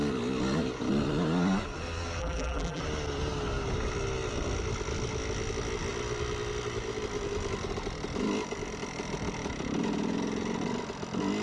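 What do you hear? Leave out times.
2003 Honda CR125R's 125 cc single-cylinder two-stroke engine being ridden hard, its pitch climbing and dropping back again and again as the throttle is worked.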